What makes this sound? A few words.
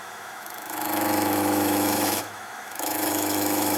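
wood lathe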